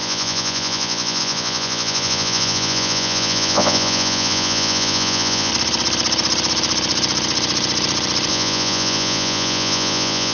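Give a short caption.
3D-printed steam engine running fast on steam with a steady hiss and a rapid, even beat, belt-driving a small dynamo that is putting out a few volts.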